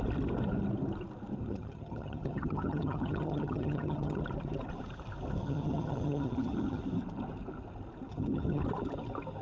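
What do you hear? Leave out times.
Scuba diver's regulator breathing heard underwater.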